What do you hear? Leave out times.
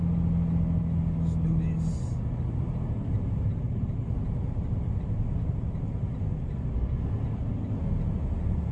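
Tractor-trailer's diesel engine and road noise heard from inside the cab: a steady low drone whose note shifts as the truck leaves the highway and slows down the exit ramp.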